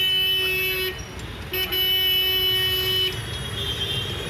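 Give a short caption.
A vehicle horn honking in long, steady blasts at one pitch.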